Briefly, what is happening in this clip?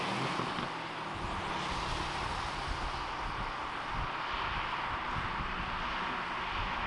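Aston Martin sports cars accelerating away on a wet road.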